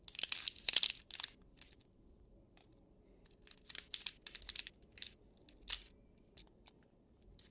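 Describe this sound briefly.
Crinkling of small plastic candy wrappers as the wrapped sweets are handled and set down on a plastic lid.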